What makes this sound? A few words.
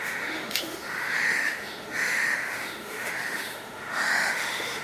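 bird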